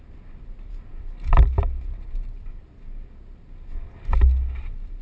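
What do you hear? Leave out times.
Downhill mountain bike riding over grass and rock, picked up by a helmet-mounted camera.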